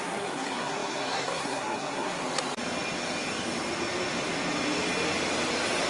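Green 201 series electric commuter train approaching the station platform, its running rumble and motor hum growing steadily louder over the last few seconds.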